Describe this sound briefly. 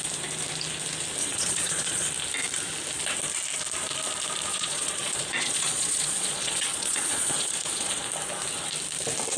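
Fish steaks frying in oil on a flat iron tawa: a steady crackling sizzle, with two sharp clicks along the way.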